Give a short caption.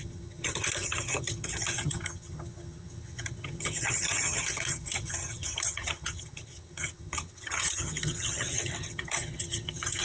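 Origami paper crinkling and crackling in the hands as it is folded and creased.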